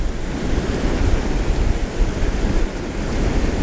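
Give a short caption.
Ocean surf washing in around the shallows, with wind buffeting the microphone: a steady, loud rush heavy in the low end.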